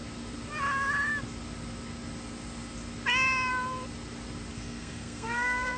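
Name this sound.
cat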